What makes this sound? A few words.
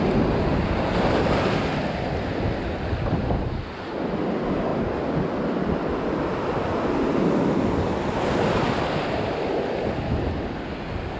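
surf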